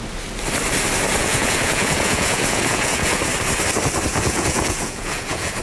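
Dry forest leaf litter being shaken through a cloth-sided soil sieve: a fast, even rattling of leaf fragments in the sieve, about six shakes a second. It starts just under a second in and stops about a second before the end.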